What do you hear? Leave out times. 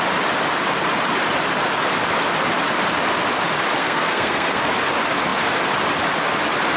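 Steady rush of a rocky mountain stream running over riffles and small rapids.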